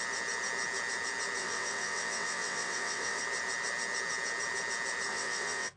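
Antique Rottler boring bar running, its cutter boring out a Mercury 2.5L outboard cylinder: a loud, steady mechanical whine with a strong high tone, cutting off suddenly near the end.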